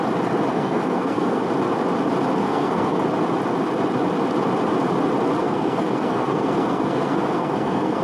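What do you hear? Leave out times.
Heavy downpour hitting the roof and windows of a parked Honda Fit, heard from inside the car: a loud, steady rush of rain.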